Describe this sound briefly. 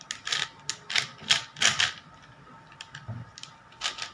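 Layers of a plastic 5x5 puzzle cube turned rapidly by hand.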